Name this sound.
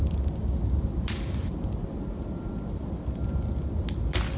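campfire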